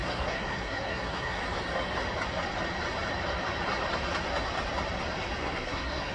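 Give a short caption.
Freight train of covered hopper cars rolling past at a steady pace: the continuous noise of steel wheels running on the rails.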